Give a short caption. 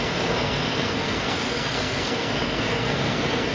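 JR Freight EF510 electric locomotive hauling a freight train at low speed, with a steady rumble of wheels and running gear.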